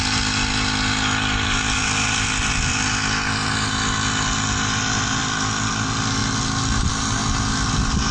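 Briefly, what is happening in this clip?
Small two-stroke engine of a backpack power mist-sprayer running steadily while spraying, its high whine dipping and recovering a couple of times.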